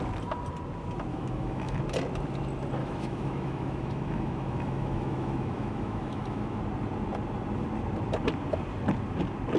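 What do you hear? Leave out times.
Car interior driving noise picked up by a dashcam: a steady rumble with scattered clicks and knocks.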